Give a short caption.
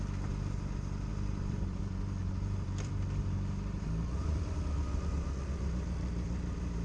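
Sport motorcycle engine running steadily at a slow cruise, heard from a camera on the bike.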